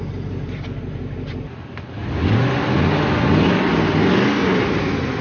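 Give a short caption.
A Chevy Silverado 1500's engine, just started on a newly installed fuel pump and fuel filter, idles steadily while a dash chime beeps a few times.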